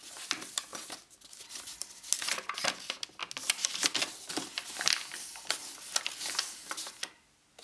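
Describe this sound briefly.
A sheet of paper rustling and crinkling as hands fold and crease it into an origami box: a run of quick, irregular crackles.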